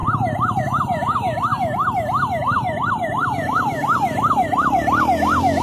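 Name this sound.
ambulance siren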